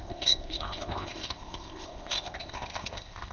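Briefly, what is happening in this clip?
Hands washing cut fish in a steel bowl of water.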